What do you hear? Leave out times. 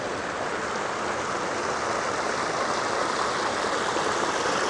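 Steady rush of a mountain stream, slowly growing louder.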